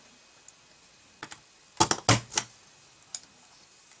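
Sharp plastic clicks and a clack of an envelope punch board being worked: cardstock set against the board and the punch pressed. A quick run of four loud clicks about two seconds in, with a few lighter taps before and after.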